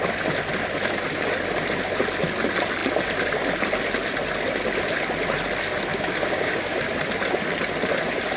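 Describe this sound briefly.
Water running at a garden pond: a steady, even trickling flow that does not change.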